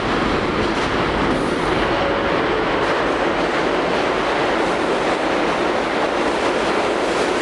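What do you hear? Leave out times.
Kawasaki R142A subway train pulling out of the station, a steady loud rumble of steel wheels on rails and running gear as the cars roll past.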